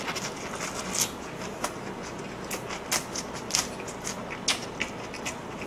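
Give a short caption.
Close-miked eating sounds: a mouthful of lettuce-wrapped pork belly being chewed, with many short wet clicks and crunches.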